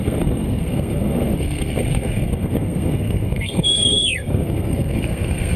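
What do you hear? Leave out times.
Steady rush of wind buffeting the microphone, mixed with the snowboard sliding over packed snow during a fast downhill run.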